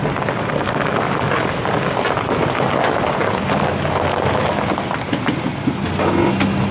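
Toyota Tacoma pickup rolling slowly over a dirt and gravel track: tyres crunching and crackling over stones, over a low, steady engine hum. The sound dies away near the end.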